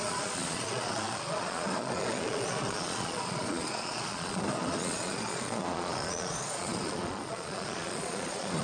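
Electric 1/10-scale RC buggies with 17.5-turn brushless motors racing on an indoor carpet track: high motor whines rising and falling as they accelerate and brake, over a steady hiss of tyres and hall noise. A couple of thumps about four and five and a half seconds in.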